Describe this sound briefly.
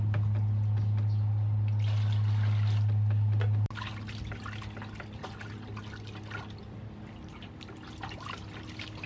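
Water sloshing and splashing in a metal basin as hands rub and scrub a raw pork leg.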